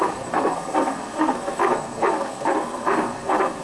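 Fetal heartbeat through a Doppler fetal heart monitor's speaker, beating steadily at about two and a half beats a second. Nice and strong and regular: a healthy fetal heart rate.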